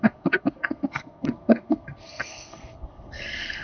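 A man's breathy laughter trailing off in short pulses over the first two seconds, with a sharp click partway through, followed by two short breaths.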